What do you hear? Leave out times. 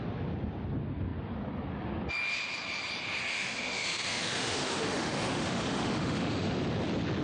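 Boeing X-32A's jet engine.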